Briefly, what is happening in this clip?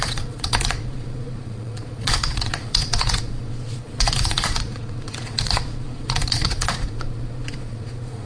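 Fast touch-typing on a low-profile backlit computer keyboard.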